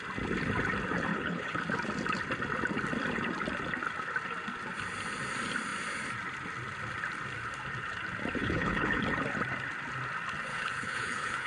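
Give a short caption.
Underwater sound on a scuba dive: a steady crackling hiss.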